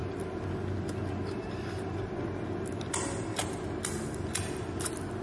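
Close-up eating noises: sharp wet smacks of lips and fingers as fingers are licked clean, about two a second from around two and a half seconds in, over a steady low hum.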